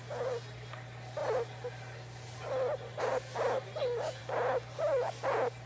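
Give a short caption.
Guinea pig making short, soft repeated calls while being stroked, a contented sound.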